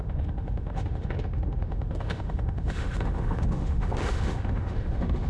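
Wind buffeting the microphone on an inflatable boat at sea, a steady low rumble, with a few scattered knocks and slaps about once a second or two.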